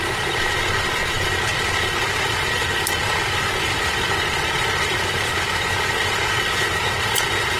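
Air blower feeding a bloomery furnace, running with a steady hum and whine. Two sharp clicks about three and seven seconds in, as a hatchet is used to pry the cap off a beer bottle.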